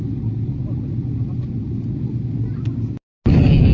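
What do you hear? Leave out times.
Steady low drone of a jet airliner's cabin in flight, from the engines and the air rushing past.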